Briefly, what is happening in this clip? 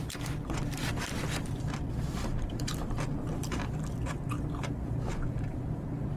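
People chewing and biting into a bossam set of boiled pork and leafy wraps, with crisp crunches and wet mouth clicks.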